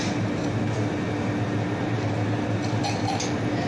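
Steady low electrical hum of lab equipment, with three quick light clicks a little after three seconds in.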